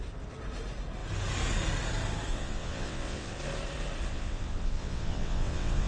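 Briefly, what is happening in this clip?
A motor vehicle running close by in the street.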